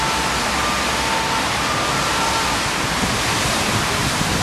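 Steady rush of a tall water jet gushing up from a burst water main in the street, heard from high above.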